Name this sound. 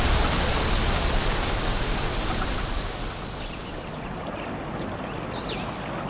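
elk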